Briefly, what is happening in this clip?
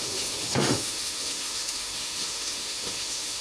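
Salmon, courgette and asparagus sizzling in oil and butter in a frying pan: a steady frying hiss, with a few sharp clicks of a utensil against the pan.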